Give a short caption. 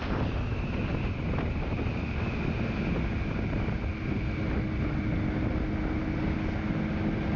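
Motorcycle engine accelerating.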